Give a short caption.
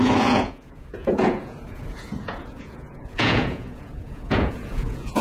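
Household objects being handled in a small room.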